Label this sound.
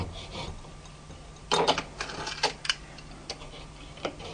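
wood carving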